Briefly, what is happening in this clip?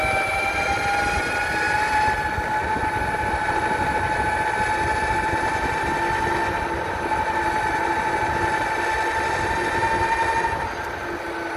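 SYL-08 V3 electric mountainboard's motors whining while it is ridden, several pitches together that slowly drop and climb again as the speed changes. Underneath runs a rough, fluttering rumble.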